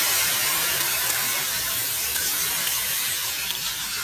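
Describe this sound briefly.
Water poured in a steady stream into a large metal wok, splashing and hissing.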